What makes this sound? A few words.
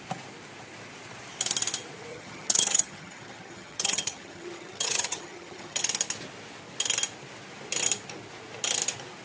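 ratchet wrench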